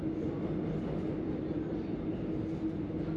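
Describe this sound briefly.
Seoul Subway Line 1 electric train heard from inside the carriage running through a tunnel: a steady rumble with wheels clattering over the rails.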